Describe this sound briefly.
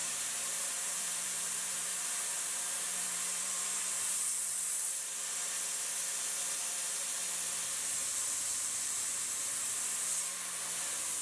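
CNC milling machine spindle running steadily while a small carbide end mill cuts an aluminum connecting rod. The spindle gives a steady tone under a constant hiss of cutting and mist-coolant spray.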